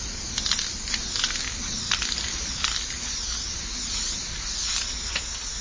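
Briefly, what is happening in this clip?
Aerosol spray paint can hissing in long, continuous passes as paint is filled in, broken by a few brief pauses.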